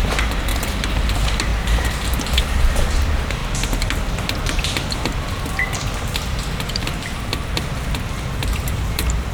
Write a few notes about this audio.
rainwater from a down pipe, the city, the country & me: june 1, 2012, 99 facets of rain